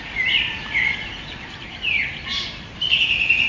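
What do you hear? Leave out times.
Dawn chorus of many small birds chirping and calling over one another.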